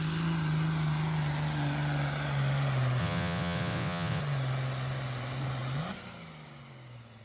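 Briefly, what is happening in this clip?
Ford TW-10 pulling tractor's diesel engine running flat out under load as it drags the weight sled.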